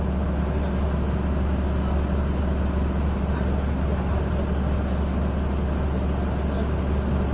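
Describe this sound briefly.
Mercedes-Benz OF-1722M city bus's diesel engine running with a steady low drone, heard from inside the passenger cabin along with rattles and road noise.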